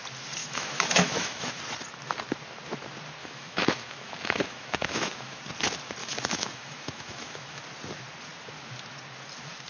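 Footsteps walking through snow, an uneven run of steps that thins out after about seven seconds.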